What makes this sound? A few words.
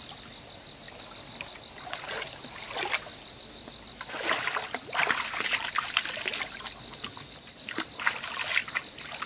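water splashing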